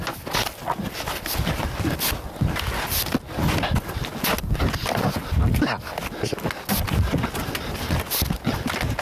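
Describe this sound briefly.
Heavy hardwood log rounds being pushed and dropped off a pickup truck's bed: a busy run of irregular wooden thuds and knocks as they hit the ground, with scraping as they slide along the bed.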